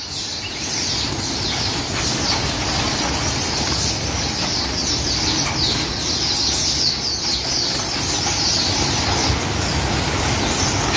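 A large flock of Gouldian finches in wire aviary cages: a steady, dense chatter of many overlapping high-pitched chirps, with wings fluttering as birds fly about.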